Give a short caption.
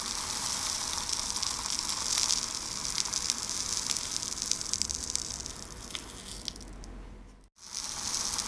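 Hissing, rushing noise played back as a looped sound sample by a sonic drawing web app.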